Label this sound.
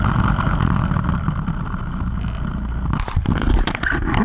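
ATV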